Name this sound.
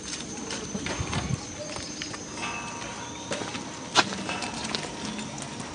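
ambience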